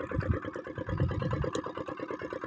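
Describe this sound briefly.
A diesel engine chugging steadily in the background, with a few low thumps over it.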